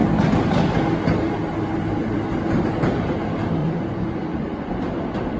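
Train of red carriages running past along the far track and away, with a steady low hum, a few wheel clicks over rail joints, and the sound slowly fading as it recedes. The hum drops out about two-thirds of the way through.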